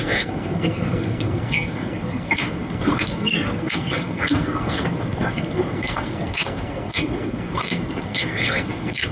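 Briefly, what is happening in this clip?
Eating sounds: a person mixing rice and chicken gizzard curry with the fingers and chewing mouthfuls of it, a string of irregular wet clicks and mouth smacks.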